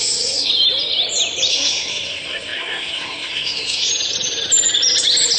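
Birdsong: several birds chirping and trilling over one another, louder in the second half.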